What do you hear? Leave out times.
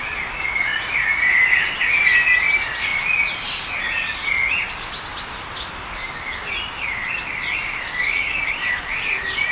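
Garden birds chirping and singing in overlapping bouts, with brief lulls, over a steady background hiss.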